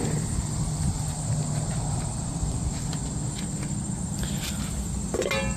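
Crickets chirping in a steady high trill over a low rumble. About five seconds in there is a single sharp metal clink with a short ring as the aluminium pot lid is taken hold of.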